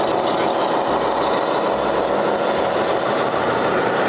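Radio-controlled Scania tractor-trailer model running, giving a steady, loud engine-like noise that cuts off abruptly near the end.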